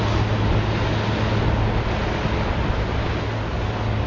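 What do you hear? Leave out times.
Old John Deere combines running while harvesting: a steady diesel engine hum with the rush of the threshing machinery.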